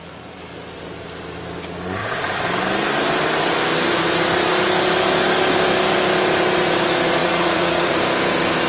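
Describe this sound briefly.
Chevrolet square-body pickup's engine idling.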